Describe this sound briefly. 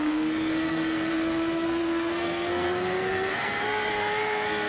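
BMW S1000RR inline-four engine at high revs under racing throttle, its pitch rising and falling through the corners.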